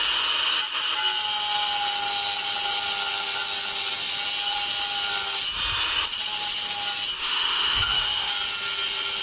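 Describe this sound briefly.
Angle grinder with a cutting disc running and cutting through a stone coping slab: a loud, steady high whine whose pitch sags as the disc bites into the stone.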